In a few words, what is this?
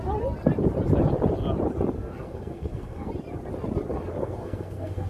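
wind noise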